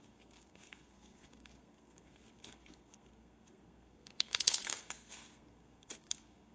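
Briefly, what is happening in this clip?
Turquoise fluffy slime being stretched, folded and pressed by hand, giving sticky crackles and small pops.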